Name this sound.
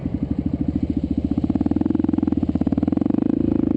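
dirt bike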